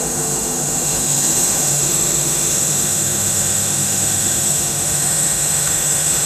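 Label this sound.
espresso machine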